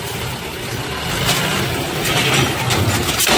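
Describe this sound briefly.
Dump truck diesel engines running steadily while the raised tipper beds unload soil and the trucks ease forward.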